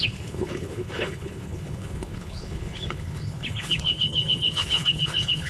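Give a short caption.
Wild bird calls: a held high whistle.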